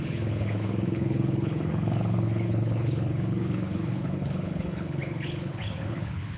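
A vehicle engine running steadily, with a low pulsing hum. There are a few short high chirps about five seconds in.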